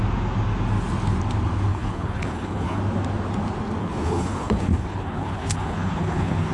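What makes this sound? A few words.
engine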